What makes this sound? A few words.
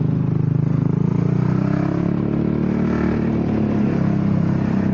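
scooter engine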